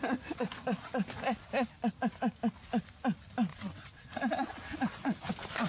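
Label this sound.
voice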